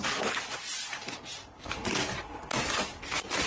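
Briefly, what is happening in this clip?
Items handled and set down: knocks, taps and rustles of bottles, boxes and a wicker basket.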